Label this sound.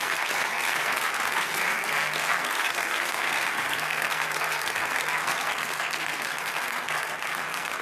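applause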